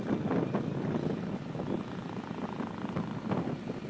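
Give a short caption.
Wind rushing over the microphone with a scooter running underneath while riding along a road.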